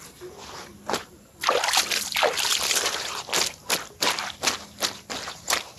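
Clothes being washed by hand: a stretch of wet rubbing and sloshing, then a steady run of sharp wet slaps about two or three a second.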